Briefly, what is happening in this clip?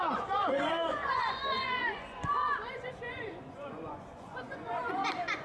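Many voices shouting and calling out over one another, with young players' high voices among them.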